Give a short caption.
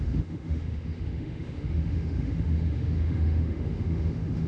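Freight train wagons rolling past on the track: a steady, continuous rumble of steel wheels on rail.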